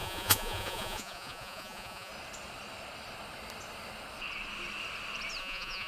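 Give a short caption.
Wood campfire burning with a crackling hiss.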